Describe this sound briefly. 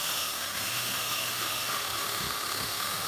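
Ryobi 18-volt cordless reciprocating saw running steadily as it cuts a small block of wood with a wood-cutting blade.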